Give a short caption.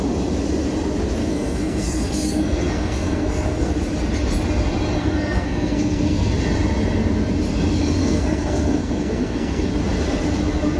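Freight cars of a passing mixed freight train rolling by at close range: a steady, loud rumble of steel wheels on the rails with clickety-clack over the rail joints.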